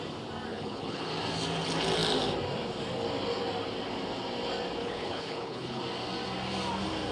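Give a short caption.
Distant dirt late model race cars' V8 engines running on the oval, faint.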